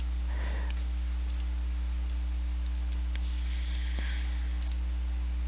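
Computer mouse button clicks, several single sharp clicks spread a second or so apart, as files are handled in WinRAR. A steady low electrical hum sits underneath.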